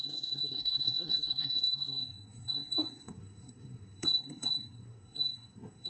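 Cheap 2.4 GHz pistol-grip RC transmitter beeping as its throttle trim buttons are pressed. A rapid run of high beeps, about nine a second, lasts about two seconds. A few single beeps with faint clicks follow, and another rapid run starts just before the end.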